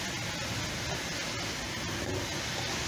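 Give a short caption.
Diced bottle gourd sizzling in a nonstick wok as it is stirred with a spatula: a steady frying hiss with several short knocks of the spatula against the pan.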